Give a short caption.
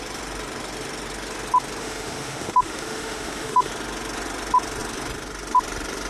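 Old-film countdown leader: a steady film-projector rattle that slowly grows louder.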